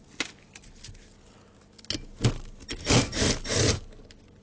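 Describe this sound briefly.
Cordless power driver with a socket running in short bursts, undoing the main bolts that hold the motor unit in a Yaesu G-2800 rotator.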